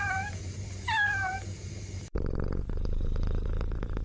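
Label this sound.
cat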